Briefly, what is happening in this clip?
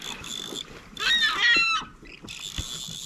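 Gulls calling overhead.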